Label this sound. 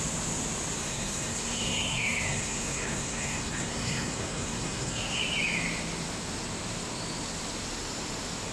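forest ambience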